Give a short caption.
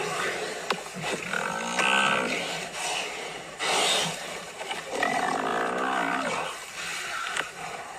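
Lions growling and snarling as they pull down a Cape buffalo.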